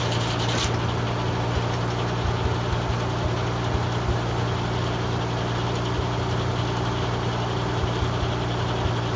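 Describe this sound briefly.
Farmall M tractor's four-cylinder engine running steadily, belt-driving a Foley Belsaw circular sawmill.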